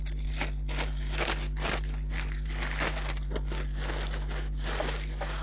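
Clear polythene bag crinkling and rustling as it is pulled off and crumpled by hand, in many short irregular crackles. A steady low hum runs underneath.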